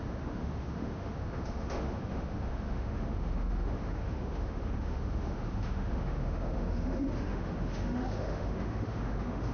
Tkalski prehod, Gosposka ulica, Maribor, Slovenia - corners for one minute
one minute for this corner: Tkalski prehod and Gosposka ulica